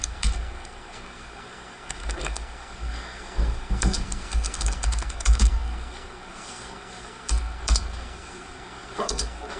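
Typing on a Freewrite Traveler's low-profile keyboard: irregular key taps, some with a dull thump, bunched most densely in the middle and in a pair a little later.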